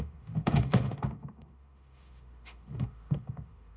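Latches and lid of a red KTC EKP-1A plastic tool box being worked by hand: a sharp clack at the start, a cluster of clicks and plastic clatter about a second in, then two more thunks about three seconds in.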